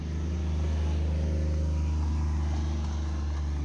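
Engine of a side-by-side utility vehicle passing close by. It is loudest about a second in, then slowly fades as the vehicle drives on ahead.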